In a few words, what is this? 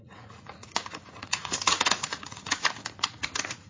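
plastic packaging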